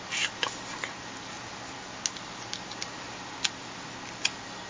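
Small snap-fit plastic parts of a 1/144 High Grade Gunpla kit clicking and tapping as they are handled and pressed together, in sharp, irregular ticks about half a second to a second apart, over a steady low hum.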